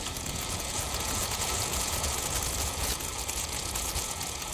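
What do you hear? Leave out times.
Steady wind and road noise of a bicycle rolling along an asphalt lane.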